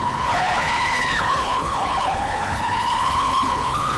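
Riders on a swinging and spinning thrill ride screaming: several long, wavering screams overlap and glide up and down in pitch over a low rumble.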